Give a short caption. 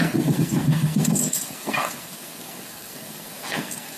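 A pug making dog sounds.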